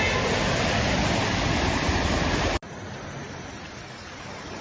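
Loud rush and splash of floodwater as a Toyota RAV4 drives through a flooded street, pushing up a wave of spray. Nearly three seconds in it cuts off suddenly, and a quieter, steady watery hiss follows.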